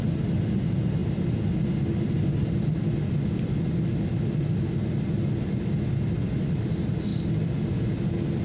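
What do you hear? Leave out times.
Boeing 777-300ER's GE90 jet engines and rushing air as heard inside the cabin on final approach: a loud, steady low rumble with a thin high whine above it.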